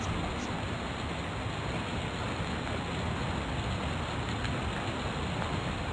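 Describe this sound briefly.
Steady, loud hiss-like noise with no speech, the background noise of the lecture recording.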